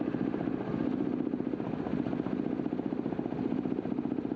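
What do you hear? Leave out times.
A small engine running steadily, with a fast, even pulsing throughout.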